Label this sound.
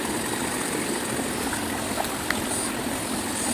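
stream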